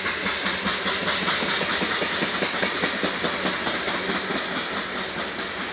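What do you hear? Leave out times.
Coal train hopper cars rolling past at close range: a steady hiss and rumble of steel wheels on rail, with a dense rattle of rapid clicks.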